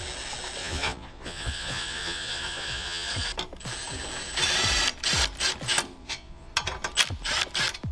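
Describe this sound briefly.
Makita cordless impact driver hammering in several bursts as it drives fasteners home, with sharp clicks between the bursts.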